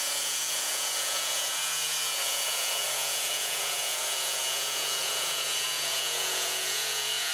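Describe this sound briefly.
Milwaukee cordless circular saw ripping a strip of wood, running steadily under load through one continuous cut.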